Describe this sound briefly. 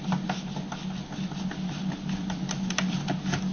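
Hands working the cassette deck's tape mechanism and its ribbon wiring into place: a run of small plastic clicks and scratches.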